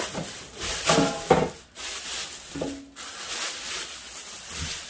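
Plastic wrapping crinkling and rustling in uneven bursts as it is pulled off a stainless steel hot pot.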